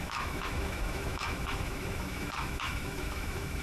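Plastic trigger of a hot glue gun clicking as it is squeezed and released, three pairs of short clicks about a second apart, while the glue is slow to come out.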